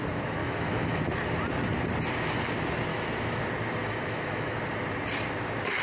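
Fire engine running steadily to drive its pump while a fire hose sprays a high-pressure water jet, with a brief loud hiss about five and a half seconds in.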